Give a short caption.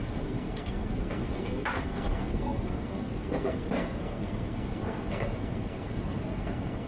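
Commercial kitchen noise.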